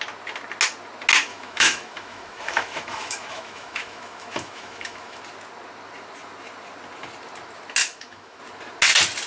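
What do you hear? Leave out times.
Plastic housing parts of a steering-column clock spring clicking and clacking as it is taken apart by hand, with irregular light clicks and a few louder knocks.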